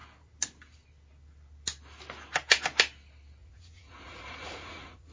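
Plastic detent clicks from the rotary function dial of a Kaiweets HT206A clamp meter being turned by hand. There is a single click about half a second in, another near two seconds, then three quick clicks close together, followed by soft handling rustle near the end.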